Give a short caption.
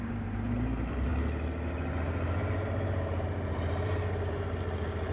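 Tatra 813 trial truck's diesel engine working under load as it crawls through mud, its revs rising and falling.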